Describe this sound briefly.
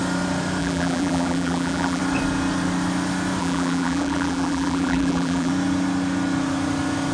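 Pyke rail crane's engine running steadily at a low, even speed.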